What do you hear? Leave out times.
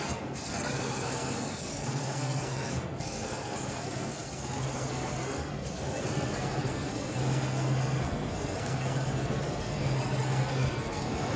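Steady mechanical noise of a running UV coating production line for fiber cement boards.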